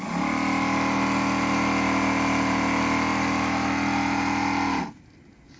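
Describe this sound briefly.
Homemade model boat's 8cc four-cylinder V single-acting steam engine running fast at a steady pitch. It runs in several stretches: each one rises quickly in pitch as it starts, and the sound drops away briefly between them.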